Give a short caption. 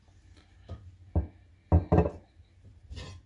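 A stainless steel wok clunking and knocking on a glass cooktop as it is tilted and swirled to spread cooking oil. Scattered light knocks.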